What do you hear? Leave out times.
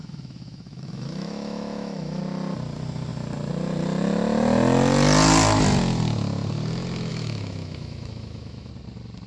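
Honda VTZ250's 90-degree V-twin with a Moriwaki slip-on exhaust.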